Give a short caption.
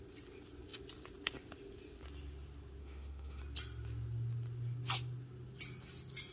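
Scattered soft clicks and scratches of Shih Tzu puppies' paws and claws moving about on the pen floor and pads.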